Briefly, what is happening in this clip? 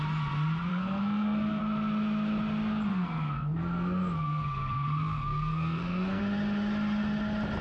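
Nissan 240SX's turbocharged SR20DET four-cylinder revving hard while drifting, heard from inside the cabin. Its pitch climbs and falls again and again and is often held at the top.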